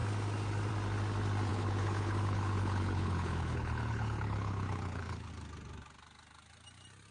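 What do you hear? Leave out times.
Mahindra 265 DI tractor's three-cylinder diesel engine running steadily while working a rotavator.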